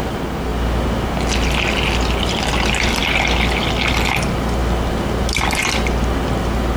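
Water poured from a glass measuring jug into a bowl of flour: a faint trickling pour lasting about three seconds, then a short second pour about a second later.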